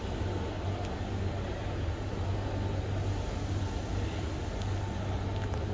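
Steady low hum and rumble of a standing passenger train's on-board equipment running at the platform.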